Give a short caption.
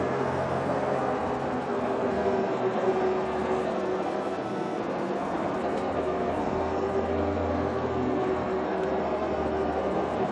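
Ice resurfacer running on the rink: a steady engine drone with a low hum that swells and eases and a held mid-pitched whine over it.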